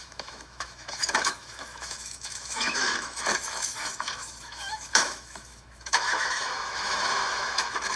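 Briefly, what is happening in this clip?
A few knocks and clicks.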